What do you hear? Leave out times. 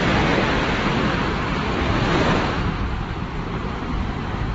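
Wind gusting over the microphone outdoors.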